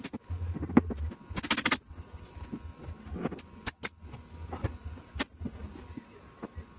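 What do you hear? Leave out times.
Hammer knocks and sharp taps on plywood cabinet panels, scattered and irregular.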